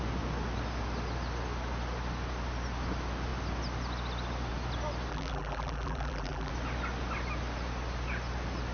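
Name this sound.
bird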